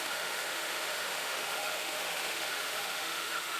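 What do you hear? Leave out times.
A few knocks and clicks as a board is laid down.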